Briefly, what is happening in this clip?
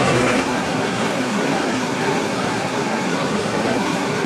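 Fast river rapids rushing in a steady loud roar of water.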